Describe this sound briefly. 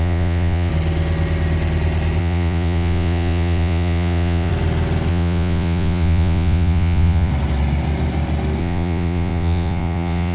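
Diesel farm tractors running steadily under load while working a flooded paddy field with disc implements.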